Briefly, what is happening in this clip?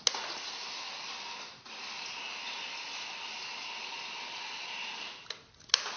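The small electric motor of a remote-controlled car driving a raft's propeller, running steadily with a faint whine as it churns the water.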